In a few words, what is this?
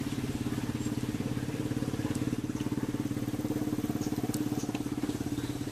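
engine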